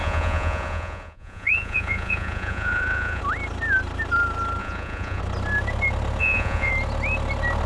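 Steady low engine hum, as of a tractor running, broken briefly about one and a half seconds in. Over it comes a string of short, bird-like whistled chirps, some gliding up in pitch.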